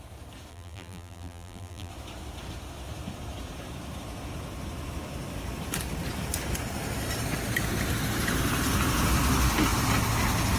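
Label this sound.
diesel locomotive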